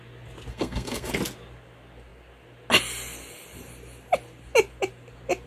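A gray squirrel scampering over a fleece blanket on a bed, its claws scratching and clicking on the fabric in scattered bursts. There is a cluster of rustling scratches about half a second in, a sharp scrape halfway through, then several single clicks, with a short low hum near the end.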